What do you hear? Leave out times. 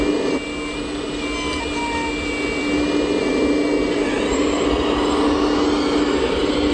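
Hydraulic pump of a radio-controlled model Liebherr 970 SME excavator, running with a steady whir while the machine digs and loads. A thin high whine above it steps up and down in pitch a few times as the work changes.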